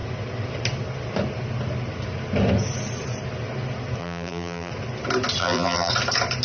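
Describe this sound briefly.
A few light clicks and knocks.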